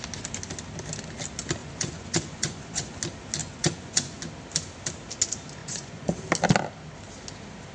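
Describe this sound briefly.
Small metal and plastic clicks and taps as an electric fan motor is taken apart with a screwdriver, coming irregularly throughout.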